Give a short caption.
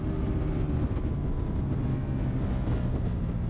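Ducati motorcycle on its stock exhaust, ridden hard on a racetrack: the engine note climbs and falls as the rider works the throttle and gears, over a heavy rush of wind on the bike-mounted microphone.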